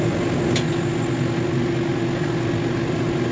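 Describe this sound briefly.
Steady kitchen hum with a constant low tone, with a few sharp clicks scattered through it.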